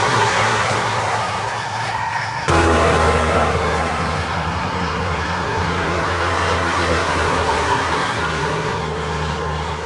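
Heavy trucks passing on a motorway: a low engine drone under tyre and road noise. About two and a half seconds in, the sound jumps abruptly to a louder truck engine, which then slowly fades.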